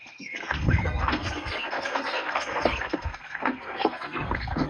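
Splashing and rubbing as a mud-caked plastic toy gun is washed by hand in water, a dense run of small clicks and swishes. Birds chirp repeatedly in the background with short falling calls.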